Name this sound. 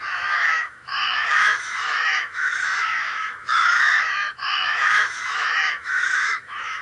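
crow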